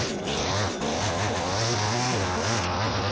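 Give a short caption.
Petrol line trimmer (whipper snipper) running at high throttle while cutting long grass. Its engine note wavers up and down and eases off briefly a couple of times.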